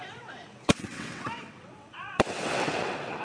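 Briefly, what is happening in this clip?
A consumer artillery-shell firework fired from a mortar tube.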